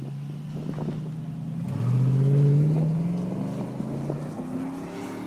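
2008 GMC Sierra 1500's V8 accelerating hard away from the microphone, its exhaust note rising in pitch. It is loudest and climbing one and a half to two and a half seconds in, drops in pitch at an upshift about four seconds in, then climbs again as the truck pulls off.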